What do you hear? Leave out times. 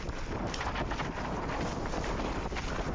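Wind rushing over the camera microphone on a fast mountain-bike descent, with tyres on a dry, loose dirt trail and sharp rattles of the bike over bumps now and then.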